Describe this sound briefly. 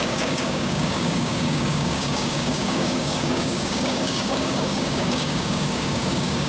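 A large metal pot of spicy seafood-and-chicken stew boiling hard, a steel ladle stirring it with occasional clinks and scrapes against the pot, over a steady kitchen hum.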